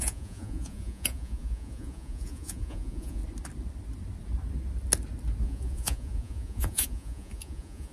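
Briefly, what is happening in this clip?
Scattered small sharp clicks, about a dozen, from steel tweezers and fingers working masking tape off a tiny plastic model aircraft.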